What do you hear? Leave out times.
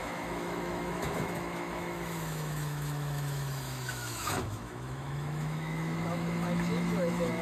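Centrifugal electric juicer motor running with a steady whir.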